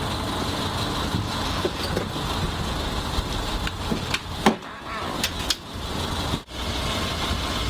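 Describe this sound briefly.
Steady low rumble of outdoor street ambience, like a vehicle engine running nearby. A few sharp clicks sound over it.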